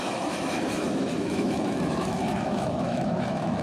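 Jet engines of T-50 trainer aircraft taking off and climbing away: a loud, steady rushing noise.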